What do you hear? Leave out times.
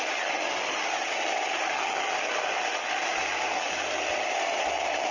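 Electric hand mixer running steadily, its twin beaters whipping instant coffee, sugar and hot water into stiff dalgona foam in a plastic bowl.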